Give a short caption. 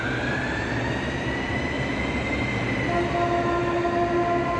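Vehicle horns sounding over a steady rumble of engines.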